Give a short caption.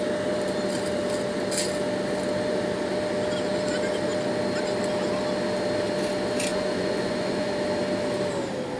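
Road paver's diesel engine running steadily.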